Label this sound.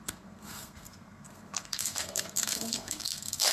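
foil wrapper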